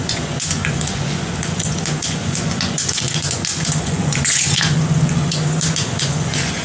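Mustard seeds crackling and popping in hot oil in a small pan, many sharp irregular pops over a sizzle. About four seconds in, a louder burst of sizzling as chana dal goes into the oil.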